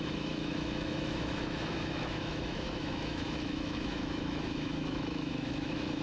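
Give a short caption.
Dirt bike engine running at a fairly steady pace while riding.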